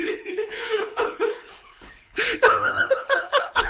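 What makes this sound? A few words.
laughter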